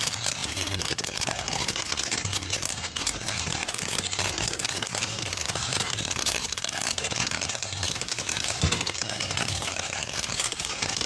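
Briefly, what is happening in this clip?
Phantom Storm Runner ground fountain firework spraying sparks: a steady, dense crackling hiss.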